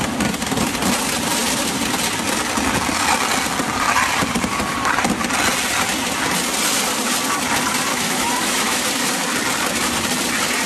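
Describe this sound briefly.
Fireworks barrage: firecrackers going off in rapid, unbroken succession so that the bangs merge into a continuous crackling roar.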